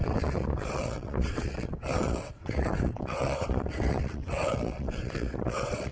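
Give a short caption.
Heavy, rhythmic panting of a man running uphill while exhausted, his breaths coming in quick regular gusts.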